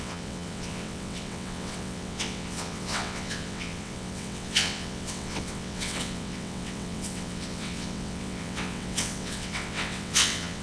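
Irregular clicks and knocks of plastic and metal parts as a capping station assembly is fitted into a direct-to-garment printer's frame, over a steady low hum. The sharpest knocks come about four and a half seconds in and again near the end.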